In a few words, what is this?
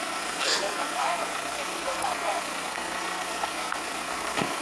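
car horn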